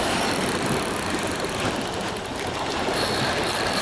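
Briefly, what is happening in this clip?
Spinning reel being cranked steadily, its gears giving a fast, fine ticking whir, as a hooked red sea bream is reeled in under load. Wind and sea hiss sit under it.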